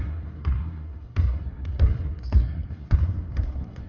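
A basketball being dribbled on a hardwood gym floor, about seven echoing bounces roughly every half second, with a short high squeak about halfway through.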